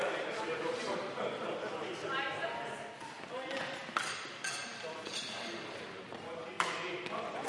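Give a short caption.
Badminton rackets cracking against a shuttlecock through a rally, a handful of sharp strokes standing out above the rest, with brief high squeaks of shoes on the court floor. A murmur of indistinct voices echoes through the hall.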